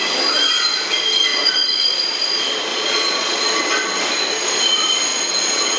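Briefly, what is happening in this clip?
R62A subway train pulling out around the tight Old South Ferry loop curve, its steel wheels squealing against the rail in several high, steady pitches over the rumble of the passing cars.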